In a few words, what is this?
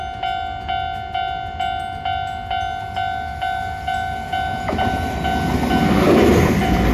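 tram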